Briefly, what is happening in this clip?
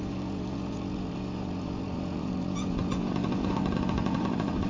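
Small motorcycle engine running steadily at low speed to keep pace with joggers.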